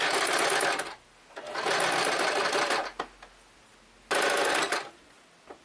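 Janome electric sewing machine stitching fabric in three short runs with pauses between them. The last run is the shortest and the loudest, and starts abruptly.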